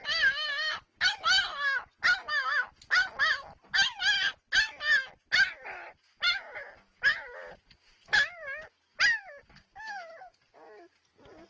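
Puppy crying for its mother in a run of short, high-pitched yelps and whines that waver in pitch, about two a second, growing fainter and sparser near the end.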